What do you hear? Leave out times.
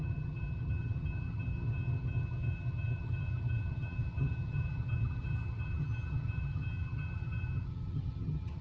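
A pair of rebuilt Union Pacific C44ACM diesel-electric locomotives running past on a test run.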